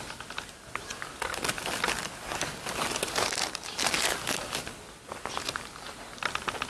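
Close crinkling and rustling with many small irregular clicks, loudest in the middle and thinning out near the end.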